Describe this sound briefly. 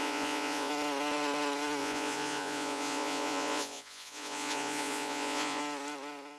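A wasp's wings buzzing.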